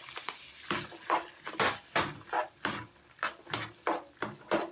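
Black plastic spatula stirring diced carrots into diced ham in a nonstick frying pan: a quick run of scrapes and knocks against the pan, about three a second. A short sizzle comes at the start as the carrots go in.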